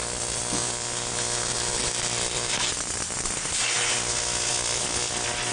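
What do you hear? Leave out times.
Jacob's ladder high-voltage arc buzzing steadily with a hiss and a few sharp crackles as it burns inside a small Christmas light bulb held between the rods.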